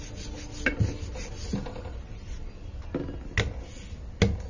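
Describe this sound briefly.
Wooden rolling pin rolling out paratha dough on a marble rolling board: a soft, steady rubbing, broken by about five light knocks.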